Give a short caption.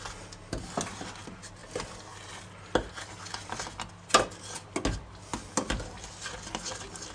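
Wooden spoon stirring a thick butter, honey and sugar mixture in a small stainless-steel saucepan, with irregular scrapes and knocks of the spoon against the pot.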